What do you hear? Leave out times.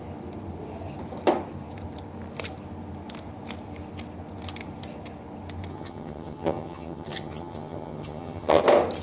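Scattered clicks, taps and a few sharper knocks of a small pneumatic valve being handled while push-in fittings are screwed into its outlet ports, over a steady low hum.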